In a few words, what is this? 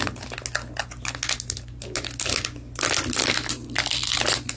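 foil wrapper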